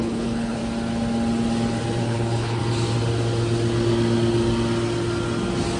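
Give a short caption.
Steady machine hum from a hydraulic scrap-metal baler's power unit, its electric motor and hydraulic pump running.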